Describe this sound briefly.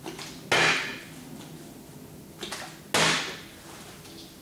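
Partly filled plastic water bottle flipped and landing on a glass-topped table.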